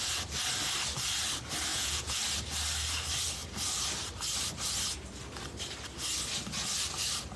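A hand rubbing a paper hymnal page flat onto a board, pressing it into the Mod Podge glue beneath. The soft strokes come about two a second.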